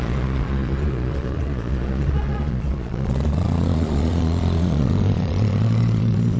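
Road traffic: a motor vehicle's engine running close by with a low hum that slowly rises in pitch over the second half as it speeds up.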